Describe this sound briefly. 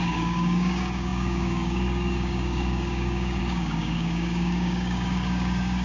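Sonalika DI 745 III tractor's diesel engine running steadily.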